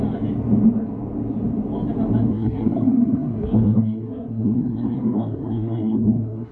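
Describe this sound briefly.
JR West electric commuter train heard from the front cab, running through a tunnel and gathering speed, the motors and wheels on the rails growing steadily louder.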